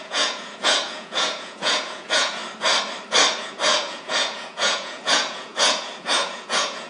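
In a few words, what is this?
breathing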